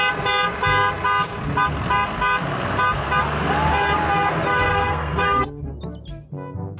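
Vehicle horn tooting over and over at one pitch, about two to three short toots a second, for about six seconds, then dropping away.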